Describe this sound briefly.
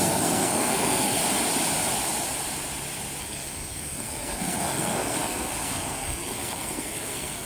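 Small waves breaking and washing up a sandy beach at the water's edge, swelling and fading.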